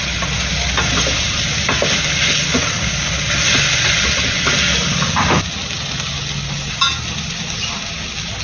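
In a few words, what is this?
frying food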